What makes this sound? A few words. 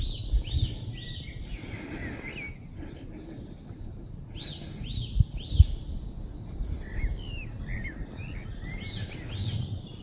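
songbird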